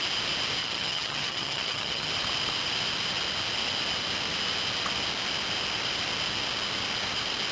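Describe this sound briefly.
A Kawasaki ZR-7S motorcycle running at a steady speed, heard mostly as loud, steady wind rush and road noise on the microphone over the engine. There is no revving or change of pace.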